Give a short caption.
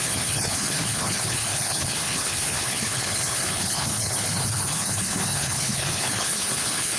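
Chopped shallots, garlic, chili and spring onion sizzling steadily in oil in an aluminium wok, with a metal spoon clinking against the pan now and then.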